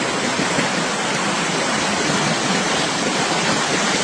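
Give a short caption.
Steady rushing of a shallow stream flowing over stones.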